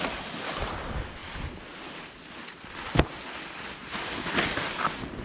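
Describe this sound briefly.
Edges scraping and hissing over packed, groomed snow while riding downhill, in swelling surges as turns are carved, with wind buffeting the microphone.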